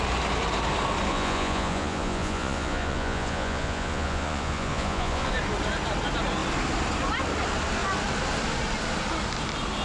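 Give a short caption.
Emergency vehicle siren wailing.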